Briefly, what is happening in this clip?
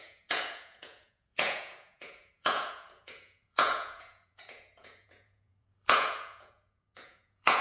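About two dozen hammer blows on the hub assembly in a truck front axle's steering knuckle, each a sharp metallic strike that rings briefly.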